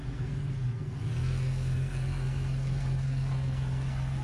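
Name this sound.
car engine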